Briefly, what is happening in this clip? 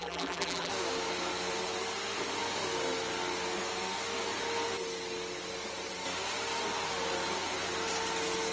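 Bissell PowerForce Helix Turbo upright vacuum cleaner running steadily on carpet, with a constant motor hum over the rush of its suction.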